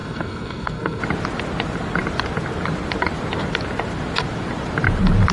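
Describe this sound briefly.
Rain falling: many irregular sharp raindrop ticks over a steady hiss.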